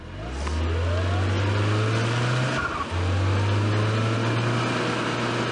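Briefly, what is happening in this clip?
Mitsubishi Pajero Mini's engine revving hard under load, trying to drive out of deep mud.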